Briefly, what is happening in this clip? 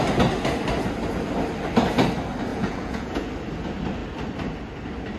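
New York City subway train running past, its wheels clattering rapidly over the rail joints.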